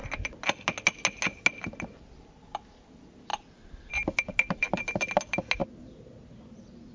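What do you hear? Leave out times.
Cylindrical metal hand mill grinding coriander seeds.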